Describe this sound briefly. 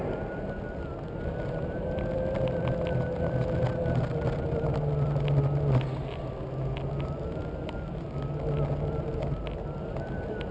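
Solowheel electric unicycle riding over pavement: a thin motor whine that drifts slowly up and down in pitch over a steady low rumble from the wheel.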